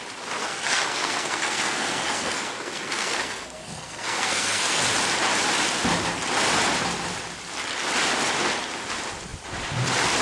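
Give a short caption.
Plastic tarp crackling and rustling loudly in repeated surges as it is bunched and moved about on a stall floor.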